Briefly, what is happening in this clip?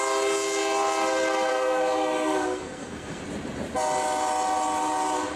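Diesel locomotive air horn sounding a series of long and short blasts for a grade crossing, its pitch falling as the locomotive passes. Under and between the blasts comes the steady rumble and clatter of freight car wheels rolling by on the rails.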